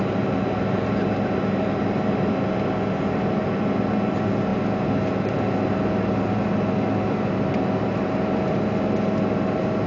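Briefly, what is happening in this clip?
Steady cabin drone of a CRJ regional jet climbing after takeoff: its rear-mounted turbofan engines and the airflow, with a few steady humming tones running under the noise.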